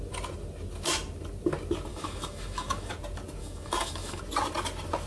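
Scissors snipping through the tape seal of a small cardboard box, then the box flaps being pried open, as a few scattered sharp clicks and snips. The loudest click comes about half a second in.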